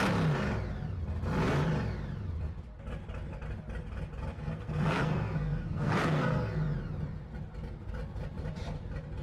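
Supercharged 426 Hemi V8 of a 1974 Plymouth Barracuda drag car, just started, revved in four short throttle blips, near the start, just under 2 s in, and at about 5 and 6 s. Each time the revs fall back to idle.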